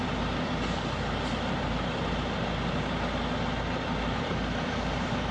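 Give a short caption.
A heavy engine running steadily at idle, an unchanging low drone with a constant hum.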